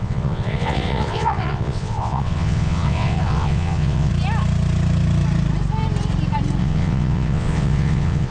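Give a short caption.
Small motor scooter engine running steadily as it pulls a passenger sidecar, its pitch stepping up and down with speed, with people talking over it now and then.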